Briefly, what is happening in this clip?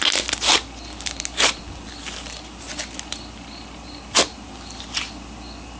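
Thick, glossy slime squished and pressed between hands, its trapped air bubbles popping in sharp scattered pops and crackles.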